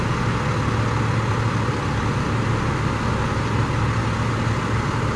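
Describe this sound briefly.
Diesel engine of an International 4300 truck running steadily while it powers the knuckleboom's hydraulics, with the boom and grapple bucket being swung.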